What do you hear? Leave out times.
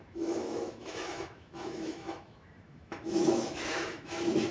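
Chalk scraping on a blackboard as lines and test-tube outlines are drawn.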